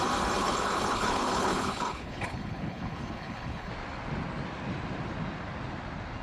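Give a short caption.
Freight or passenger locomotive horn sounding two long steady blasts over the rumble of a passing train.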